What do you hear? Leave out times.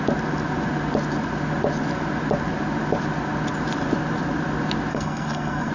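Paper being handled and a glue stick rubbed onto a paper collage on a cutting mat.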